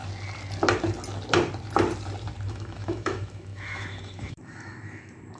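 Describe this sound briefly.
Spatula stirring thick chicken korma gravy in a metal pot, with irregular scrapes and knocks against the pot in several spells of stirring and the curry sizzling.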